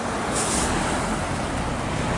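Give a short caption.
Traffic noise with a Hino 500 FM320TI diesel tractor truck and lowboy trailer driving past.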